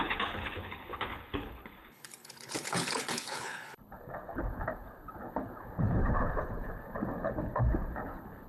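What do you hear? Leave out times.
Sparring with steel swords and a wooden round shield.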